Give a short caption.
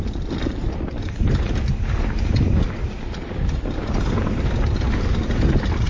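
Mountain bike riding fast down a dirt singletrack: a steady rumble and rush from the tyres on the dirt, with frequent rattles and knocks from the bike over bumps.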